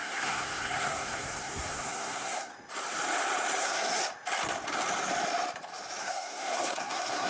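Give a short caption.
Wood lathe spinning a thick wooden cylinder while a hand-held turning tool cuts into it: a loud scraping, hissing cut broken by many brief gaps.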